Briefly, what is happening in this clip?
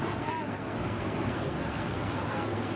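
Busy city street ambience.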